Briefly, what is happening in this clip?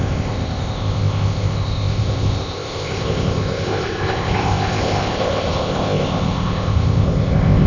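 Mahindra DI diesel tractor engine running hard as the tractor spins in tight circles on loose ploughed soil, with a rushing noise of tyres and flung soil.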